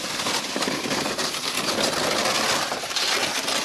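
Sled sliding over snow: a steady, loud scraping hiss that drops away abruptly at the very end.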